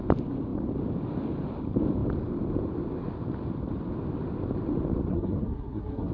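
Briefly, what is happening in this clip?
Steady low rumble of wind on the microphone and the whale-watching boat at sea, with a few faint ticks.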